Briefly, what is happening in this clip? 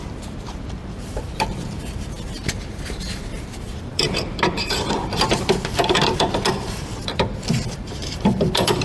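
Hand tools clicking and clanking on a car's front anti-roll bar drop link as it is worked loose.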